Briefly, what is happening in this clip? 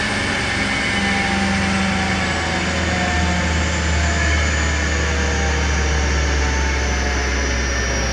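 A car's driven wheels and the rolling-road dyno rollers coasting down after a run.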